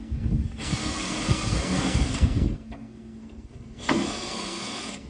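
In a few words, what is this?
drill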